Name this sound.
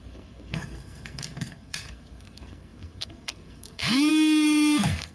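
phone vibration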